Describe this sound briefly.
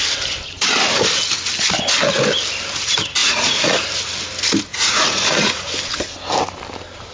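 A trowel scraping and scooping mortar for filling hollow concrete blocks.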